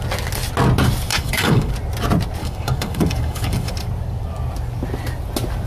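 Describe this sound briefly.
Handling noises as a handheld LED work light is stood up and positioned in a car trunk: scattered clicks, knocks and rustling.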